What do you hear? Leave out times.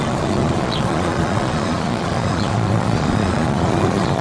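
Background ambience.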